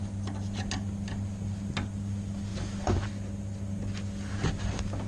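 Scattered light clicks and taps of a screwdriver working the slot of a ball-type isolation valve on a toilet's water inlet pipe, turning the water supply off. A steady low hum runs underneath.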